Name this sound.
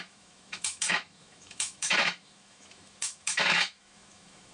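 radio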